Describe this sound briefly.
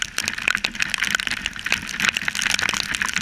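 Heavy rain striking a GoPro Hero3 in its waterproof housing on a moving motorcycle: a dense, steady crackle of drop hits.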